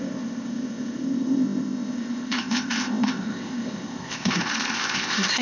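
A quick run of computer mouse clicks about two and a half seconds in and another single click near the end, over a steady low hum that holds one pitch for about four and a half seconds.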